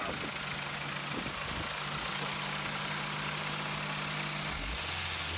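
Honda Integra Type R DC2's 1.8-litre B18C DOHC VTEC inline-four, all stock, idling steadily, then blipped by hand about four and a half seconds in so the revs jump up and fall back. The idle is settled, and the revs climb smoothly with no hesitation, the sign of a healthy engine.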